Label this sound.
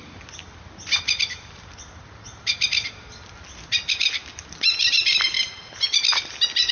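lapwing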